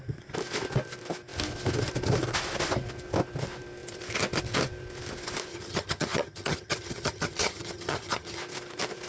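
Plastic bubble-wrap packaging crinkling and crackling as it is handled, cut and torn open by hand, with many sharp irregular snaps.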